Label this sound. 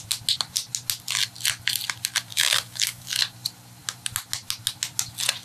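plastic bricks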